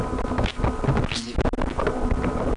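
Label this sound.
keyboard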